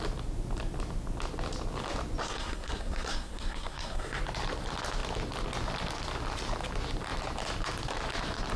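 Thin plastic bag crinkling and rustling as gloved hands fold and work it, in irregular crackles that get busier about a second in, over a steady low hum.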